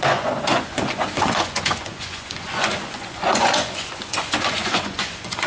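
Light clicking and rustling of hands handling wire leads and plastic connectors of an HID wiring harness, in scattered short bursts that are busiest a little past the middle.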